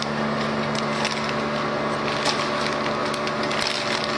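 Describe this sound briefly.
RF 600 double-chamber vacuum packaging machine running.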